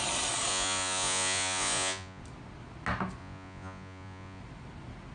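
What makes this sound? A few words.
aerosol can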